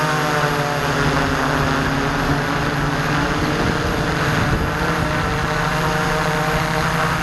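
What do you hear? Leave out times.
S650 hexcopter's six electric motors and propellers buzzing steadily in flight, the pitch drifting up and down with the throttle.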